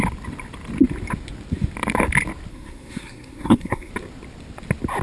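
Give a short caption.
Muffled, irregular knocks and rubbing heard underwater through a camera housing as a freediver pulls hand over hand down a guide rope.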